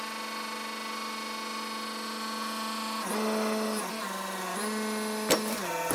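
Hydraulic press's pump motor running with a steady hum that shifts pitch and grows louder a little past three seconds in as the ram comes down. A sharp crack about five and a half seconds in as hard-candy lollipops shatter under the ram, and the hum sags briefly just after as the ram bears down.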